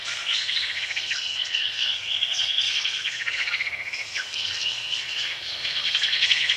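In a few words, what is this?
birds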